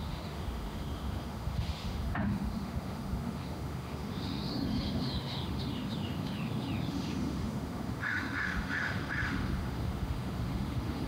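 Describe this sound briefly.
Forest ambience.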